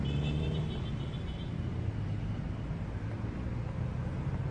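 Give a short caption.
Road traffic passing on a multi-lane street, with vehicle engines rising and falling in pitch as they pull away.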